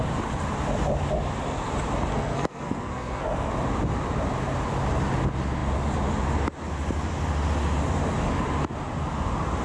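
Steady road traffic noise from cars passing on the roadway alongside. A deeper low rumble swells about seven seconds in and fades a second later. The sound drops out for an instant a few times.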